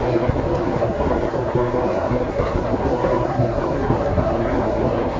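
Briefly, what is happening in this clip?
A steady low hum with faint hiss, room or equipment background noise.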